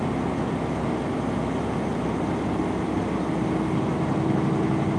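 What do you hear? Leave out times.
A semi truck's diesel engine running steadily at highway speed, heard from inside the cab over constant road and tyre noise.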